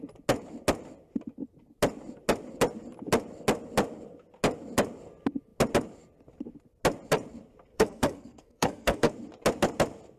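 AR-15-style carbine fired in rapid strings, mostly quick pairs: about two dozen sharp shots, each with a short echoing tail. The firing stops about a second before the end.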